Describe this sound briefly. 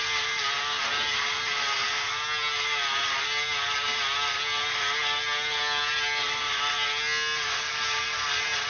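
Braun Series 5 5018s electric foil shaver running steadily against the face and neck, a constant motor hum.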